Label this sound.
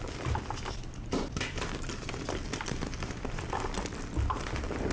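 gym chalk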